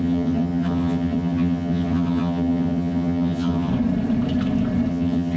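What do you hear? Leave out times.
A wok stove's steady low rushing noise under a wok of oil.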